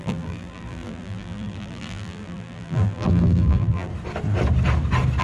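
Metal scraper dragging blistered, stripper-softened paint off a steel car door in short repeated strokes, faint at first and turning loud about three seconds in.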